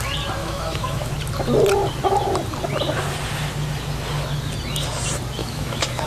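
Domestic chickens clucking a few times, loudest about two seconds in, with a few light clicks of a metal spoon against a bowl.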